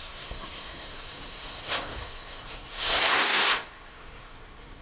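Firework skyrocket motors hissing: a fading rush as a rocket climbs away, a short sharp crack about two seconds in, then a much louder hiss lasting under a second about three seconds in.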